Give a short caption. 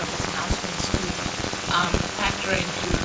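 A person speaking off-microphone, heard faintly through a steady crackling hiss of many small clicks.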